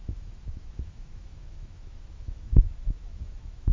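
Low, steady rumble with a few irregular thumps, the loudest a little before three seconds in: handling noise from a handheld camera as it is carried and swung around.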